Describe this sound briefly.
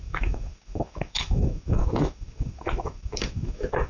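Eating meat-filled soup dumplings: wet chewing and biting sounds, mixed with chopsticks clicking and clinking against a glass sauce bowl as the sauce is stirred. A few of the clinks ring briefly like struck glass.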